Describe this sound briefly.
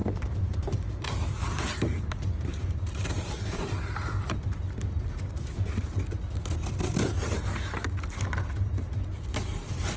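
Cold Steel 4Max folding knife's plain-edge blade slicing through corrugated cardboard: a series of rasping, scraping cuts at irregular intervals.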